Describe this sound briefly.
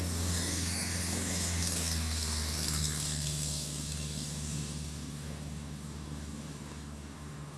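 Light aircraft engines at an airfield.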